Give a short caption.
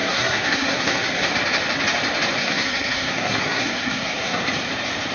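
Miniature steam railway train running along its track.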